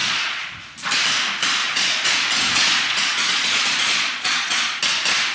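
Rifle fire inside a plywood-walled shoot house: after a short lull about half a second in, a rapid, uneven string of sharp shots.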